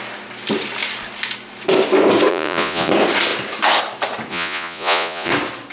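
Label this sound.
jigsaw puzzle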